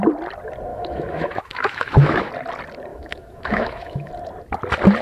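Underwater swimming-pool sound heard by a submerged camera: muffled gurgling and bubbling, broken by sudden splashes and thumps, the loudest about two seconds in and another near the end.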